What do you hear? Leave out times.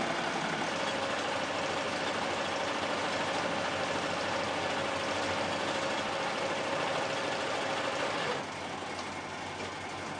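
Melco EMT16X multi-needle embroidery machine starting up and stitching steadily through a hooped beanie cuff.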